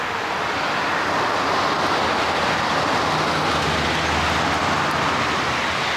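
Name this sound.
vehicle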